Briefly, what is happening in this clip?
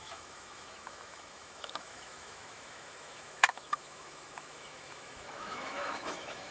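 Insects chirring steadily in tall grass, over faint scattered knocks from an EKG-4.6 electric rope shovel swinging its loaded dipper.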